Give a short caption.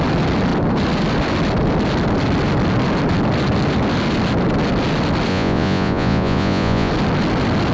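Loud, steady wind noise buffeting the microphone of a bicycle-mounted camera at about 40 km/h, mixed with tyre hiss on a wet road surface.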